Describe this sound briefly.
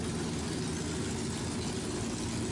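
Open-wheel race car engine idling steadily.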